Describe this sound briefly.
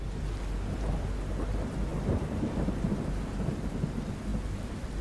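Steady heavy rain over a deep, continuous low rumble.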